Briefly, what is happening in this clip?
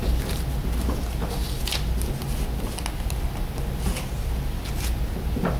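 Hands handling a compact disc and its paper insert on a cloth surface: scattered light rustles and small taps.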